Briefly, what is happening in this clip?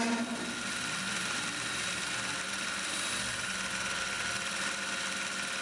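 Tormach PCNC 1100 spindle running steadily with a high whine while a turning tool cuts a spinning metal bar on the Duality Lathe attachment.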